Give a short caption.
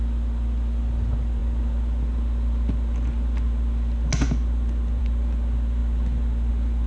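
Steady low hum with a constant tone running underneath. Over it come light clicks and taps of hands fitting banana jacks into a plastic ammo box.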